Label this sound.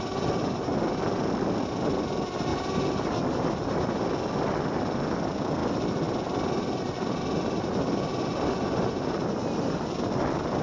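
propeller motor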